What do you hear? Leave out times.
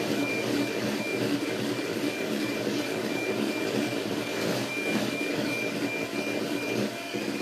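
Handheld electric mixer running steadily, its beaters whipping egg whites into meringue, with a thin steady high whine over the motor noise.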